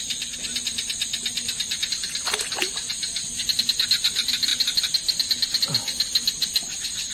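Night insect chorus: insects chirping in fast, even pulses over a steady high-pitched drone, with a couple of faint, short falling calls.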